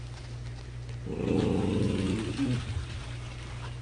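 A small dog growling low and rough at a Sphero Mini robot ball, starting about a second in and lasting about a second and a half.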